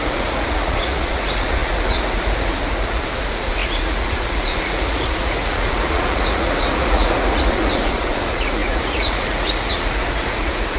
蘇澳鎮存仁里, Yilan County - In the woods
In the Waterfowl Sanctuary, Hot weather, Birdsong sound, Small village, Cicadas sound, Sound of the waves
Suao Township, Yilan County, Taiwan, 28 July 2014